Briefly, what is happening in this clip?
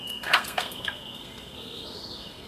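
Small songbirds chirping and singing in the background over a faint steady outdoor hum. Scattered light knocks and clicks.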